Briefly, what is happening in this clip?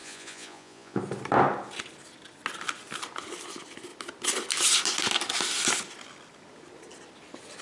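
Paper and cardboard packaging of an iPhone 7 box rustling, sliding and crinkling as hands handle it: the paper documentation sleeve and the card accessory tray. Irregular rustles broken by short sharp taps and clicks.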